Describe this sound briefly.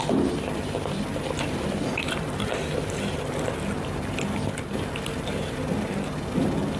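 Close-miked eating sounds of spicy chicken feet being chewed and sucked: scattered wet mouth clicks and smacks.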